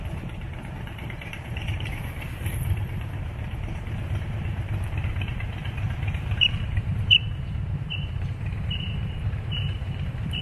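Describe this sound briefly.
Steady low rumble of road traffic on a wide multi-lane avenue.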